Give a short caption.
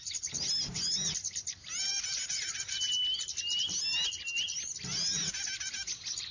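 Dense, continuous chorus of many small birds chirping in agitation, with rapid high-pitched repeated and upslurred notes. It is a bird-trapping lure call played to draw wild birds in.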